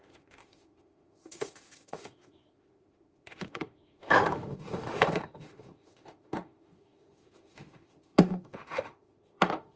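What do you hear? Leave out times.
Water running from a kitchen tap in several spells.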